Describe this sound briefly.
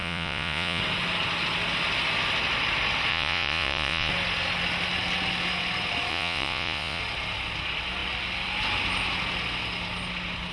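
Mercedes-Benz Unimog U 5023's four-cylinder diesel running at low revs as the truck crawls over the crest of a steep ramp and down it. A steady low engine note with slowly wavering higher tones.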